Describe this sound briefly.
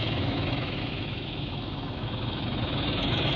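Motorcycle running at highway speed.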